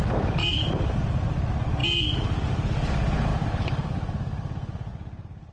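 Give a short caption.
Motorcycle on the move, its engine running steadily under a heavy low rumble of wind.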